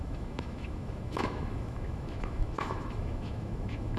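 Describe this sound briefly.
Tennis rally heard from across the court.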